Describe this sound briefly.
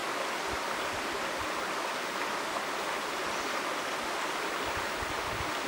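Steady rush of flowing river water.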